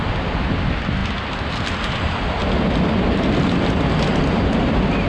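Steady low rumbling noise of wind on the microphone and ocean surf, with a few faint ticks and crinkles from a plastic zip-lock bag being handled.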